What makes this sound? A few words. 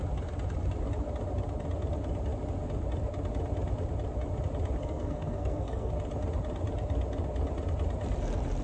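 motorcycle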